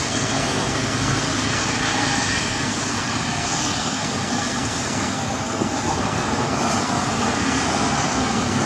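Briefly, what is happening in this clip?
Road traffic: a motor vehicle's engine running with a steady low hum.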